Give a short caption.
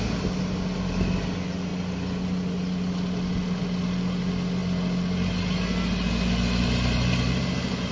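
Kubota L5018 tractor's diesel engine running steadily while it pulls a rotary tiller through a wet paddy field.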